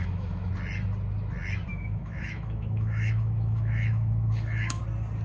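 Short squeaks or calls repeated evenly, about every three-quarters of a second, over a steady low hum; one sharp click near the end.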